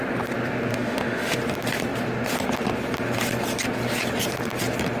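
Weiss Schwarz trading cards being flipped through by hand: a quick, irregular run of sharp card snaps and flicks that starts about one and a half seconds in.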